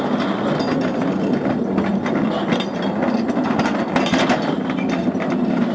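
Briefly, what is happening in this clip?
Ore cart's wheels rattling and clattering along mine rails at speed, a steady loud racket with scattered sharp clicks and a couple of brief falling squeaks.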